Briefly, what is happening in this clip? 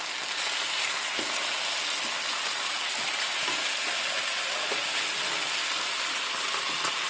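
Chicken breasts sizzling steadily in hot oil in the pot of a Cosori multi-cooker while they are browned, with a few light clicks of tongs moving the pieces.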